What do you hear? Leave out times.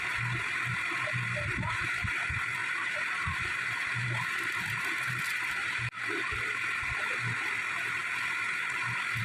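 Steady hiss with soft, irregular low thumps as a fabric baby book is handled and its cloth pages are turned.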